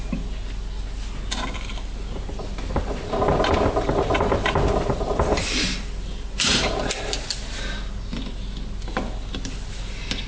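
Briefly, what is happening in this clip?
Vise-grip locking pliers working a rusty bolt out of a Honda XR100 engine case.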